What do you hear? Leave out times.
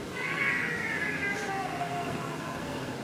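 A cat's faint, long meow, falling slowly in pitch, followed later by a couple of brief, fainter calls.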